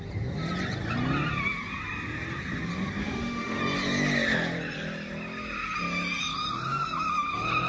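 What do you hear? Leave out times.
Cars spinning donuts: tires squealing in long, steady screeches while the engines rev up and down over and over.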